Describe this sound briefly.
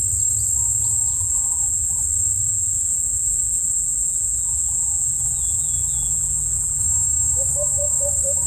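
Steady, high-pitched chorus of insects.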